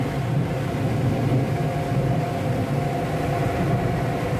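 Automatic car wash air dryer blowers running, heard from inside the car: a loud, steady rushing hum with a constant whine, at the drying stage of the wash.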